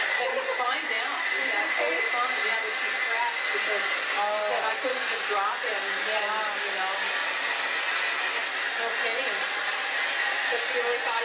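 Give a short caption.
A hair dryer running steadily, a constant rushing noise with a high whine, with muffled voices talking beneath it.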